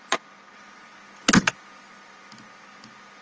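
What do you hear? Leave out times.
Computer keyboard typing.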